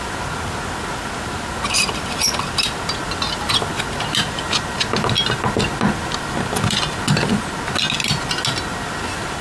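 Sharp plastic clicks and taps as a white spring-loaded plastic part is handled and seated into the opened plastic housing of a Makita 14.4 V BL1430 battery pack. The clicks come irregularly from about one and a half seconds in until near the end, with two louder snaps in the middle.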